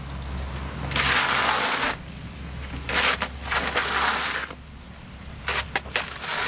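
Snow shovel blade scraping snow off a concrete sidewalk: three long scraping pushes of about a second each, with a few short knocks between the second and third.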